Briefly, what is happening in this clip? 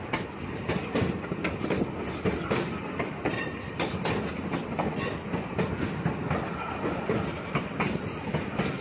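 Train wheels rolling over jointed track, heard from an open gondola car: a steady rumble with irregular clicks and clacks at the rail joints. High wheel squeal rises at times, more so in the later part.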